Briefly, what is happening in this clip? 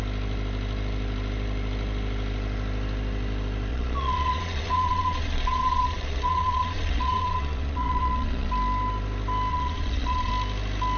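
JLG 150HAX boom lift's engine running steadily.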